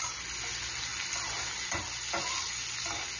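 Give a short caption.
Onions, sweet peppers and sliced hot dog sizzling in hot oil in a frying pan, stirred with a metal spoon. The spoon clinks and scrapes against the pan several times.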